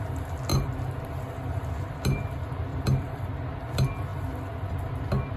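Wooden chopsticks clinking against the side of a pot as ramen noodles are stirred: about six light knocks at uneven intervals, each with a brief ring, the loudest near the end, over a steady low hum.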